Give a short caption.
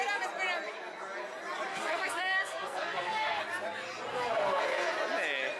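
Several people talking over one another at close range: lively, overlapping chatter.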